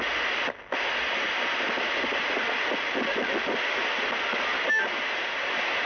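Mason R2222 five-band portable radio's speaker hissing with loud static between stations. The hiss cuts out twice briefly near the start, then runs steady with a short whistle about four and a half seconds in, and stops abruptly at the end as the set is switched off.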